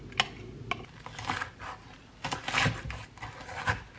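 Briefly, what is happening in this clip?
Chef's knife cutting vegetables on a wooden cutting board: scattered single knocks of the blade on the board.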